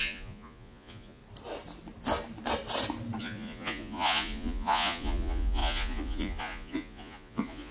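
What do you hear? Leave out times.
Close-up mouth sounds of biting into and chewing toast.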